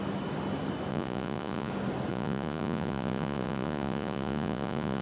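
Steady rumble and hum of shinkansen trains in the station, with a low drone that comes and goes. The arriving train is not yet in sight.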